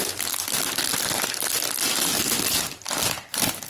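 Foil-lined plastic snack packet crinkling and tearing as it is pulled open by hand, a dense run of rustle with a brief lull about three seconds in.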